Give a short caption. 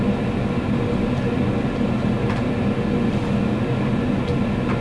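Steady machine hum holding several steady tones.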